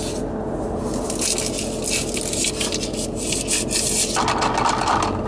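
A straw wrapper crinkling and tearing as it is pulled off a straw, then a short squeaky rub about four seconds in as the straw is pushed through a plastic cup lid, over a steady low car-cabin hum.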